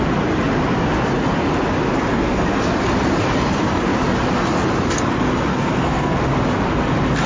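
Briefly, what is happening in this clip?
Steady street traffic noise.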